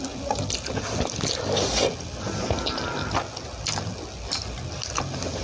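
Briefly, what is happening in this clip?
Close-miked eating: a person chewing mouthfuls of Maggi instant noodles, with wet mouth noises and sharp clicks at irregular intervals.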